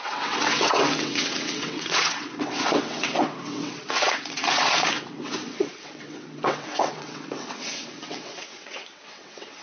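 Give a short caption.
Rustling and crinkling of paper as a rolled diamond-painting canvas is unwrapped from its protective paper sheet and flattened by hand, in irregular bursts.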